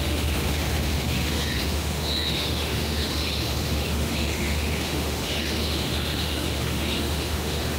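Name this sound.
birds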